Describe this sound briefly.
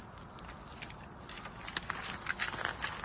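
Dry twigs and brush crackling and scraping as someone pushes through a thicket.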